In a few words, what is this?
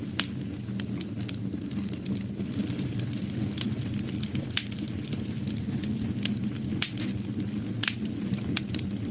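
clicks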